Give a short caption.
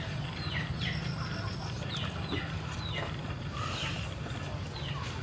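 Birds chirping.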